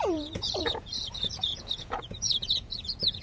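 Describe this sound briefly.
Newly hatched chicks peeping rapidly and without pause, shrill and high-pitched.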